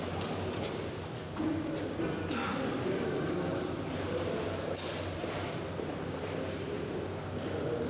berlin: u-bahnhof schönleinstraße - station ambience /w singer
recorded while waiting for a train, with recorder sitting in the pocket. Station ambience, a woman sits on the steps singing and begging for money.
(Sony PCM D50)